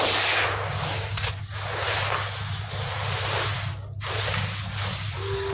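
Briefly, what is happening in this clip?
Wet crushed red dirt being squeezed and stirred by hand in a basin of water.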